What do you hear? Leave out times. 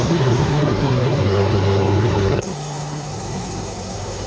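Steady jet engine and airflow noise heard inside a fighter jet's cockpit.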